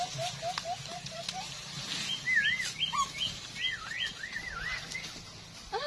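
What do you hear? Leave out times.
Wild birds calling in the trees.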